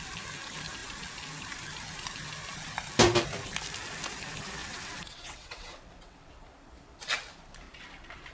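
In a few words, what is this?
frying eggs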